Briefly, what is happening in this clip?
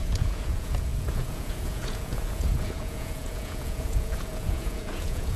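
Footsteps on a forest trail, with the handheld camera's handling rumble and scattered small clicks and knocks. A faint steady hum runs underneath.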